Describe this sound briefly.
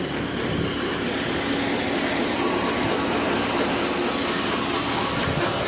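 Belt-driven thresher running at speed.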